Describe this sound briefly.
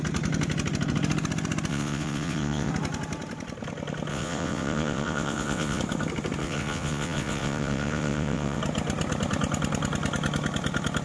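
Single-cylinder diesel engine of a two-wheel walking tractor chugging steadily with a rapid pulse, working under load as it drags a loaded rice trailer through deep mud and water.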